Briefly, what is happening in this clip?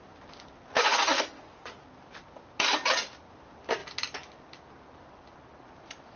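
Pliers scraping and clanking against a metal bus bar on a Nissan Leaf battery module stack, in half a dozen short bursts with small ticks between, as the bar, bent by overcharging, is worked loose.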